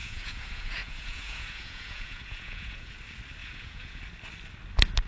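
Wind rumble on the microphone and road noise from a camera mounted on the outside of a moving car, with two sharp knocks in quick succession near the end.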